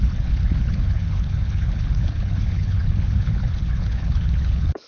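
Shallow creek water running and trickling over rocks close by, a steady rush with a deep rumble underneath; it cuts off suddenly near the end.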